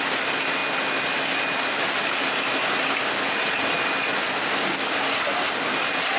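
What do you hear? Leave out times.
Bottling line running: steady dense machinery noise from conveyors and drive motors, with a steady low hum and a thin high whine.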